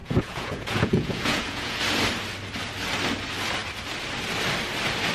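Plastic bag rustling and crinkling steadily as a drum is pulled out of it, with a few dull knocks near the start and one near the end.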